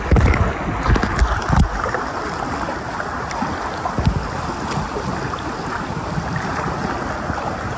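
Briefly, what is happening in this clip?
River water rushing and splashing around inflatable river tubes running a shallow rapid, a steady wash of noise.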